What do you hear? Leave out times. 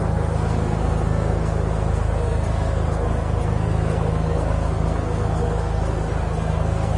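A cruise boat under way: its engine drones steadily under the rush of water along the hull, with no change in pace.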